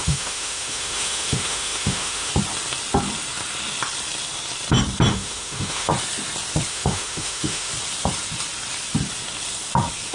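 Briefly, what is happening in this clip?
Wooden spoon stirring a sizzling, oily tomato-and-spice sauce in a frying pan.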